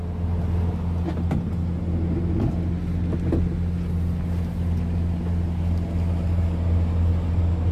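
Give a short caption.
Scania R truck's diesel engine idling steadily, heard from inside the cab.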